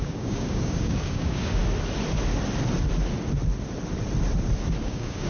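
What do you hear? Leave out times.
Whitewater rushing and churning around a kayak surfing a river wave, with wind and spray buffeting the action-camera microphone in a heavy low rumble.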